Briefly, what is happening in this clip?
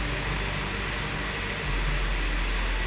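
Old water-driven turbine-generator sets running in a power-station machine hall.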